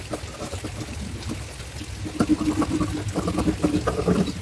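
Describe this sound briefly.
Large fabric scissors snipping through blouse cloth in irregular cuts, mixed with cloth rustling and sliding as the pieces are handled, with scattered sharp clicks.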